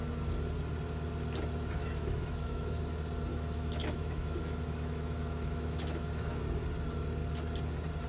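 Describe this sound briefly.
Cat D4K dozer's diesel engine idling steadily, with a few light clicks over it.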